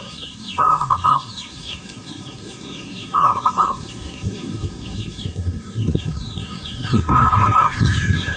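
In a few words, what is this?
zebra dove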